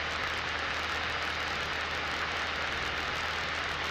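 Single-engine propeller aircraft in flight: a steady drone of engine and propeller with rushing air noise, unchanging throughout.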